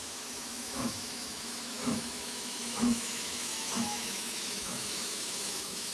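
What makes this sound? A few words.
steam locomotive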